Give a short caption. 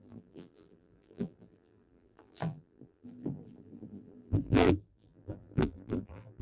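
Bar clamps being set on a glued-up pine base: sharp clicks as the quick-grip clamps are squeezed tight and knocks as the clamp bars and jaws hit the wood.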